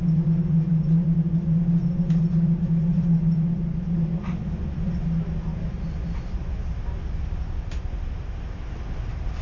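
Electric train running at speed, heard from inside the carriage: a continuous low rumble of the wheels on the rails, with a steady low hum that fades out about halfway through, and a few sharp clicks from the track.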